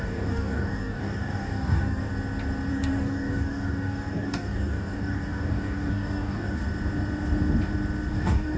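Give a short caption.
Inside the car of a Škoda Vagonka EJ575 electric multiple unit gathering speed: a steady running rumble on the rails, with a traction-drive whine that rises slowly in pitch several times over.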